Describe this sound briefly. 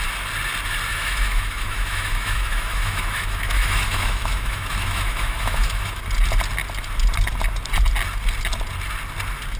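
Wind rushing over a GoPro microphone on a mountain bike riding downhill on gravel and dirt, a steady low rumble with tyre hiss. Scattered clicks and knocks come from the bike over bumps.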